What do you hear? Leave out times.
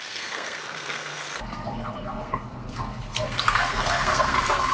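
Water pouring and splashing as paving and a drain gully are washed down with soapy water, heard in several separate stretches that start and stop abruptly.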